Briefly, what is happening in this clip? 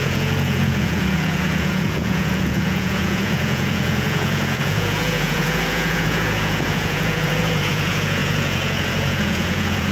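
Vehicle engine running low and steady as it drives along a muddy forest track in the rain, under a constant hiss.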